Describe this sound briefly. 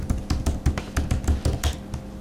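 Typing on a computer keyboard.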